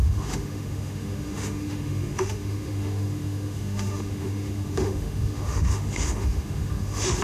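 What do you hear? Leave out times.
Scattered light taps and scuffs of a cardboard box being set upright on asphalt, over a steady low hum.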